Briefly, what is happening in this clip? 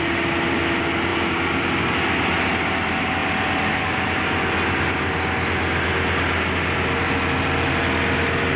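Diesel road sweeper running steadily as it drives along, its engine drone mixed with the rotating side brushes working on the pavement.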